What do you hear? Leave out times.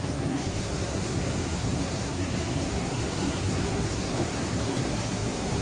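Steady rushing of a fast mountain river pouring over rocks in whitewater rapids.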